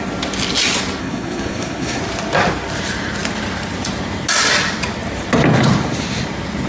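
A few scattered knocks and rustles from someone moving on and off a folding step stool on a tile floor, loudest about four and a half seconds in and just after, where a lower thump comes as he steps back up onto it.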